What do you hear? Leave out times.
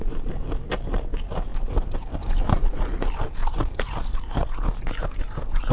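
Foam ice being bitten and chewed: dense crisp crunching and crackling.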